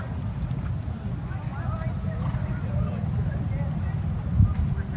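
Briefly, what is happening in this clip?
Indistinct murmur of nearby spectators' voices over a steady low rumble.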